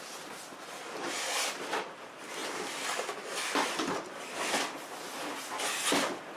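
Plastic bag rustling and styrofoam and cardboard packing scraping as a boxed bandsaw is tipped up and slid on its stand, in irregular swells with a few knocks, the loudest near the end.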